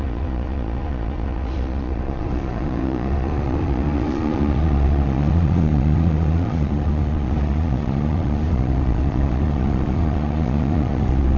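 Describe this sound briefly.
Cummins L9 diesel engine of a 2021 Nova LFS transit bus, heard inside the passenger cabin while the bus is under way.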